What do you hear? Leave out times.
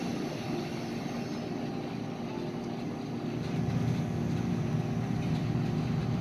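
Covered hopper cars rolling slowly on jointed track during a switching move, wheels squealing and clacking on the rails.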